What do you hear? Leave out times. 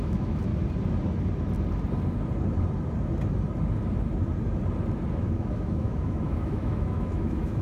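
Jet airliner cabin noise on the runway after landing.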